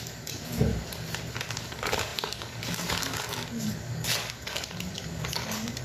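Thin plastic wrappers of individually packed sakura mochi crinkling and crackling in the hands as they are handled and opened, in quick irregular bursts.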